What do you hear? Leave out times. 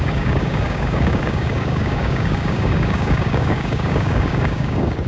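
Motorcycle engine running while the bike is ridden along a road, with wind rushing over the microphone.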